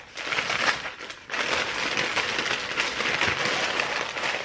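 White paper wrapping crinkling and rustling as it is pulled off a glass syrup bottle, with a short break about one and a half seconds in.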